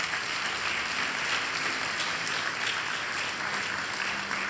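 Congregation applauding: many hands clapping together in a steady, even wash of sound.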